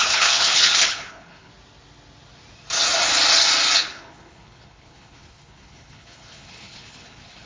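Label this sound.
power tool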